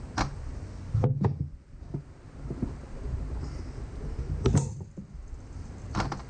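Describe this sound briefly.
Plastic ignition coil-pack rail being worked loose by hand off the spark plugs of a Jeep Wrangler TJ's 4.0-litre straight-six: irregular clicks, knocks and plastic rattles.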